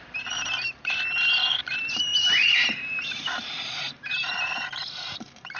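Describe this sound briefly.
Cockatiel chicks begging in the nest.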